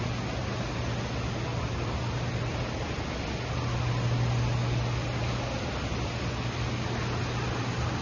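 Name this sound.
waterfall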